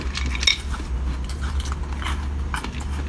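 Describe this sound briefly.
Frozen blue jelly balls clicking against each other and the glass bowl as fingers pick through them.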